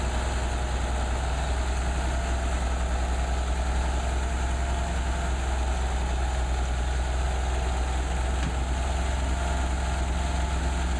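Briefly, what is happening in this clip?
Vermeer SC352 stump grinder's engine running steadily with a deep hum as the machine drives itself up the ramp onto a trailer.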